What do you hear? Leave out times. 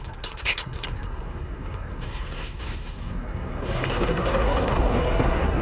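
Steel tow chains rattling and clinking, with many sharp knocks of links as they are handled and hooked to chain down a disabled dump truck.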